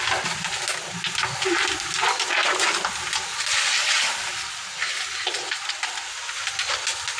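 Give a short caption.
Firewood burning and crackling in a wood-fired train kiln, with dense, irregular snaps and pops throughout.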